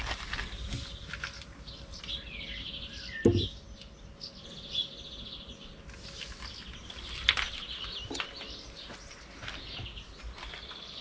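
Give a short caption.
A small bird singing short, high, trilling phrases over and over, with scattered crunching steps on gravel.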